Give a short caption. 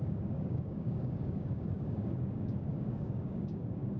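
Steady low roar of a Boeing 777-300ER's economy cabin in cruise: engine and airflow noise heard from inside the cabin.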